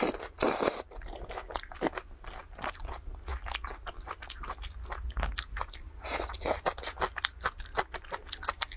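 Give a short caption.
Close-miked eating: wet chewing and crunching with many mouth clicks, broken by several short slurps as food is sucked from the chopsticks out of a bowl of soup.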